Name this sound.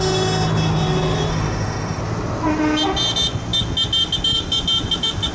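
vehicle horn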